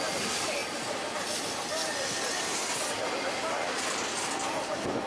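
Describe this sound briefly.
Double-stack intermodal freight train passing: the steady running noise of its container-laden well cars rolling over the rails, with no break.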